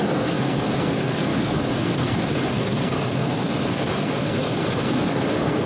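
Hot-air balloon's propane burner firing: a loud, steady roar that cuts off abruptly near the end.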